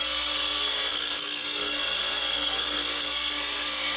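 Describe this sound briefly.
An angle grinder running an 800-grit DA sanding disc against a steel axe head.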